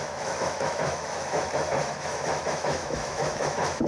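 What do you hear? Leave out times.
Large double-headed bass drums of a Mexican danza troupe beating a fast, steady, driving rhythm, with a constant rattling hiss over the beat.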